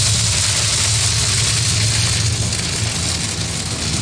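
Car driving on a wet highway in rain, heard from inside the cabin: a steady low drone from engine and road under a continuous hiss of tyres on wet pavement and rain. It eases slightly in the second half.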